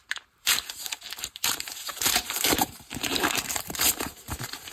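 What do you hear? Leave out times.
Foil trading-card booster pack being torn open and its wrapper crinkled.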